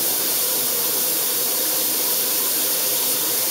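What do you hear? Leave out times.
Shower running: a steady, unbroken spray of water.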